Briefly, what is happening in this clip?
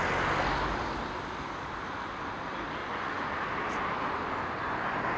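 Road traffic passing: a steady rush of tyres and engines that swells as vehicles go by.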